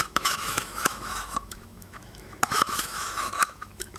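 Close-up eating sounds of spooning yogurt: wet mouth clicks and smacks, with two scraping stretches of about a second each as a spoon scrapes out the last of a plastic yogurt cup.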